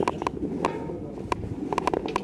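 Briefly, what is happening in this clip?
Footsteps with irregular clicks and taps while walking on a tiled walkway.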